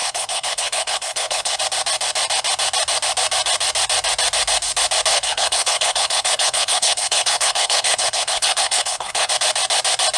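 Ghost-box radio-sweep static played through a small handheld speaker: continuous hiss chopped into rapid, even pulses, several a second, as the receiver scans stations.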